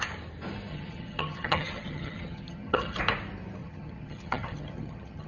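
Wooden spatula stirring pasta salad in a glass bowl: soft, irregular clicks and scrapes of the spatula against the glass as the chunky vegetables and shell pasta are turned over.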